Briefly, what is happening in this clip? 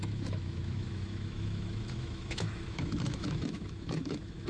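Plastic covers and trim panels being handled and pushed back into place in a van's footwell and fuse box area: a run of irregular clicks and knocks. Under them, the steady hum of the Iveco Daily's engine idling.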